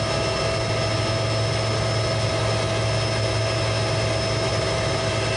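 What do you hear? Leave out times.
Engine of the craft carrying the camera running steadily at a constant speed while under way on the water: a continuous drone with a steady low hum and a few constant higher tones.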